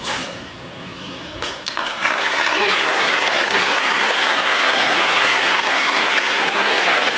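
A large audience of students applauding, starting about two seconds in and then holding steady. A few sharp knocks come just before it.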